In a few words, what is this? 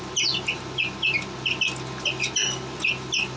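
chicks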